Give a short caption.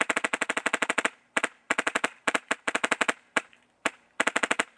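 VFC VR16 HPA airsoft rifle with a Polar Star Fusion Engine firing rapid semi-auto strings as fast as the trigger is pulled.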